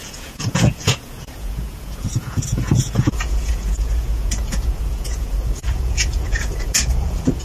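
A hand-turned wooden wheel driving a wooden fan. A low steady whirr sets in about one and a half seconds in, with scattered light wooden clicks and taps.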